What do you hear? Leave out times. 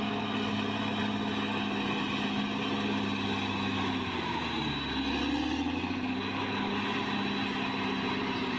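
Caterpillar D6R XL bulldozer's diesel engine running steadily as the machine pushes earth.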